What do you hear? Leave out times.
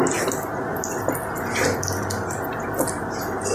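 Spatula stirring mango purée into crumbly paneer in a nonstick kadhai: soft wet squelching and scraping, with a few sharp taps of the spatula on the pan.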